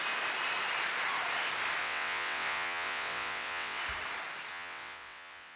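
A river in spring flood rushing through rocky rapids: a steady noise of churning white water that fades away over the last two seconds.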